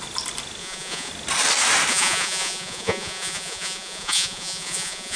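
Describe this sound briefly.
Mushroom and cheese pizza being eaten.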